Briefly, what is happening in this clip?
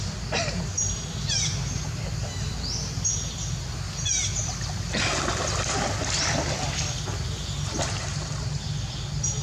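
Birds calling: short high chirps repeat throughout, with a few sharp downward-sweeping calls, over a steady low hum.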